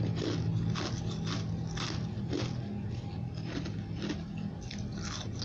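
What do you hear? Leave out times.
A person biting and chewing fluffy, frosty ice chunks close to the microphone: many sharp, crisp crunches, coming in clusters with short lulls between.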